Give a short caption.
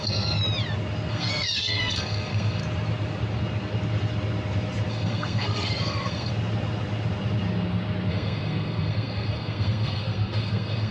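A kitten meowing in high, short calls.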